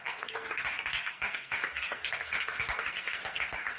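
Small audience applauding, many hand claps overlapping at an even pace.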